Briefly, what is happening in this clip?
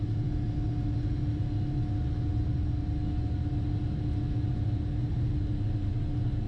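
Cabin noise of a Boeing 777-300 jet airliner rolling on the ground: a steady deep rumble with a steady engine hum over it.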